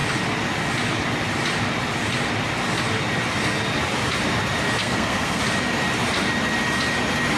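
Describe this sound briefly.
Roland Favorit six-colour sheetfed offset printing press running at production speed.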